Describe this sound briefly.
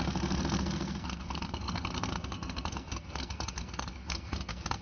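ProCharger F-1X supercharged Hemi V8 of an X275 drag-radial Dodge Challenger running steadily at the starting line.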